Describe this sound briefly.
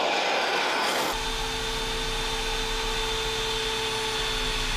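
Tools working wood, in a few edited clips.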